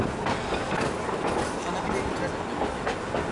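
A railway carriage running along the track, heard through an open window: steady running noise with irregular sharp clicks and knocks from the wheels on the rails.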